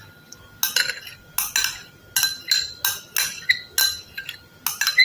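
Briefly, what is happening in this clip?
About a dozen quick, irregular clinks against a small glass bowl as two egg yolks are tipped out of it into a pot of milk.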